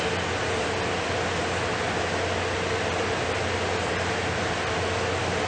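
Steady room noise: an even hiss over a constant low hum, unchanging throughout.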